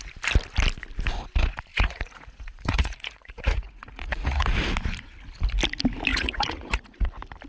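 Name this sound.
water splashing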